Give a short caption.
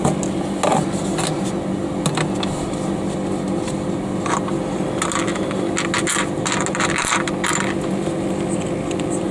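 Small plastic LEGO bricks clicking and clattering as they are picked through and handled, in scattered bursts of sharp clicks, over a steady low hum.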